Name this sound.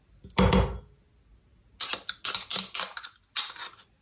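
knife and spoon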